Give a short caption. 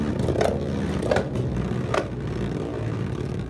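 Two Beyblade Burst tops spinning in a plastic Beystadium: a steady whir.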